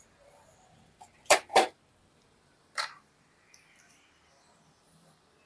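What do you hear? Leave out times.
Irregular clicks, clacks and knocks of plastic and metal parts being handled as an Epson LQ-2190 dot-matrix printer is taken apart, with a few louder knocks among lighter ticks.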